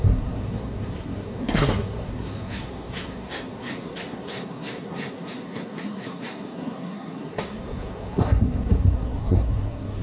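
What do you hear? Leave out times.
A metal fork clinking against a china plate a few times.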